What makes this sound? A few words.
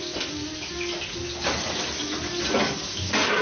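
pans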